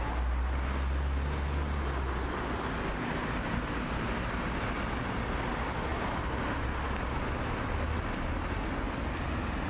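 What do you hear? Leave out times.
City street traffic heard from a moving bicycle, with a heavy low rumble of wind on the microphone throughout.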